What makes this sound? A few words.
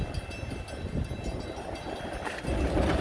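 engine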